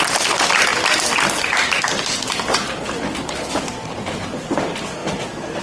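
Audience applauding, the clapping thinning out about halfway through into a softer crowd murmur.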